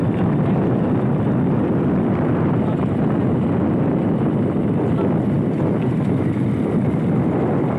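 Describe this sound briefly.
Steady riding noise of a motorcycle on the move: wind buffeting the microphone over the engine running.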